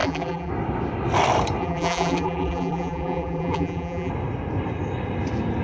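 Husqvarna 365 chainsaw being readied for starting, its engine not yet running: a sharp click about half a second in, then two short rasping noises under a second apart.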